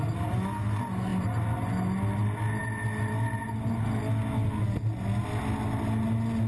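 Nissan 240SX drift car's turbocharged engine held at high revs through a sustained slide, its pitch wavering up and down, over the noise of the rear tyres spinning and skidding.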